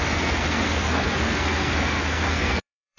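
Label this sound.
filter press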